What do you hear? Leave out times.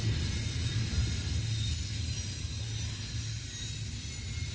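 Steady low rumble of a double-stack intermodal freight train's last container cars rolling past on the rails and moving away.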